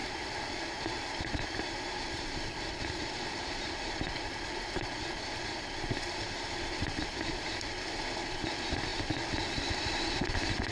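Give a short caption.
Mountain bike rolling down a loose gravel track.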